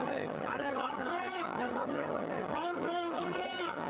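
Dense crowd of men talking and calling out over one another close around, a steady hubbub of overlapping voices.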